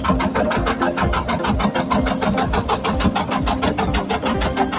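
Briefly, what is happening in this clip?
A tractor engine running close by with a fast, even beat while it launches a boat into the water.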